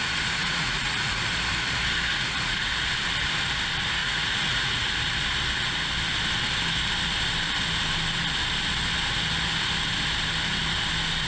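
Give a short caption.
Cessna single-engine propeller airplane in flight, its engine and propeller droning steadily under a constant rush of wind over the outside-mounted camera.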